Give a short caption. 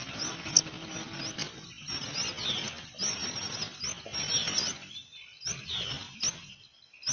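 Cuckoo chick begging for food from its foster parent.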